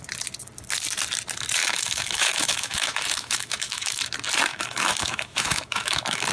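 A 2021 Topps Gallery card pack wrapper being torn open and crinkled by hand as the cards are pulled out: an irregular run of crackling and tearing that starts about a second in and stops just before the end.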